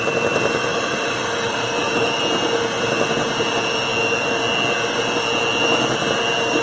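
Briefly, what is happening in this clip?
Electric hand mixer running at a steady speed, its beaters whisking eggs and melted coconut oil in a stainless steel bowl. A steady motor hum with a high, constant whine.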